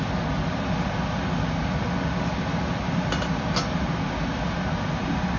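Steady low background hum, with two light clinks about half a second apart a little past halfway: a spatula tapping the frying pan.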